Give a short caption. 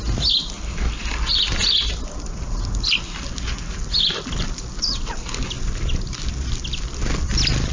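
Small birds at a winter feeder: scattered short, high calls and many faint ticks.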